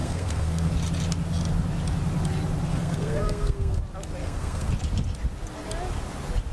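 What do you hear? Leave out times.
Wind buffeting an outdoor microphone: a heavy, gusting low rumble, with faint voices in the background.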